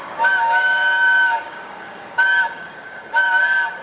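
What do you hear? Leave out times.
A multi-note train whistle blowing a series of blasts.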